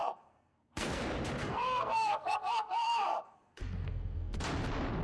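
.50-calibre Desert Eagle pistol fired on an indoor range: a sudden shot about half a second in and another deep, echoing boom near three and a half seconds in. Between the shots a man yells and whoops excitedly.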